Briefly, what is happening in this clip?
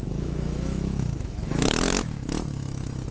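2009 KTM 450 dirt bike's four-stroke single-cylinder engine running over a rough dirt track, its revs rising and falling with the throttle, with the clatter and scrape of the bike over the ruts. Several short, loud rushes of noise break in along the way.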